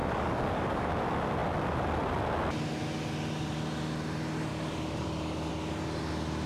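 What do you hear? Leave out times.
Light single-engine propeller airplane in cruise: a steady engine drone mixed with heavy airflow noise.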